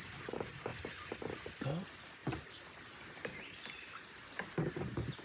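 Steady high trill of night insects such as crickets, with scattered small clicks and taps on top, one slightly louder near the end.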